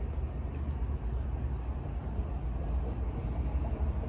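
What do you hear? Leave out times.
Steady low rumble with a faint hiss over it, even throughout with no distinct events.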